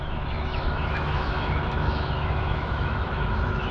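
Steady outdoor background rumble and hiss with a faint steady hum, and a few faint short chirps over it.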